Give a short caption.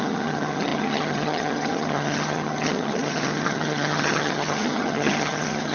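Boat engine running steadily at low revs, slowly growing fainter.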